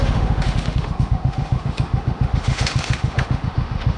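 Motorbike engine idling with an even low throb of about nine beats a second, slowly getting quieter, with a few light clicks over it.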